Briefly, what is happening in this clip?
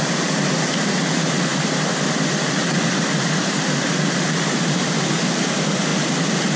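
Steady rush of water from a small stream with a waterfall: an even hiss that does not change.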